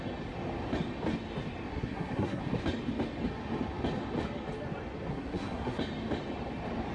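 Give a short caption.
WDP4D diesel locomotive passing close under load, its engine running loud with a high steady whine, while it pulls a passenger train up a banked ghat gradient.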